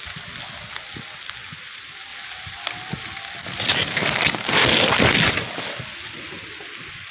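Leafy branches rustling close to the microphone in a loud burst lasting a second or two near the middle, over a steady faint outdoor hiss.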